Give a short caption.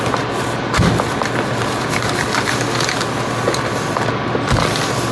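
A clothes iron sliding over crinkled packing paper on a towel, melting wax flakes into it: faint paper rustling.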